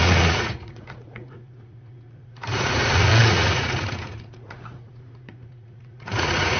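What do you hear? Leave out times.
A longarm quilting machine stitches along a ruler in the ditch around a quilt block.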